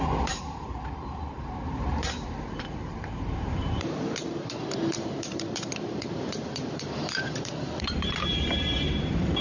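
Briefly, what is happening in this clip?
Hammer blows on a hot-cut chisel cutting through a red-hot truck leaf spring on an anvil, a run of sharp metal strikes.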